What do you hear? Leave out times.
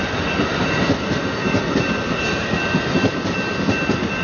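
Amtrak passenger train passing close by.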